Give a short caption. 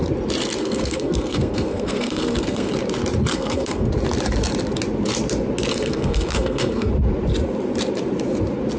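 Small plastic bags of jewelry findings crinkling and rustling as they are handled and sorted, with scattered light clicks throughout.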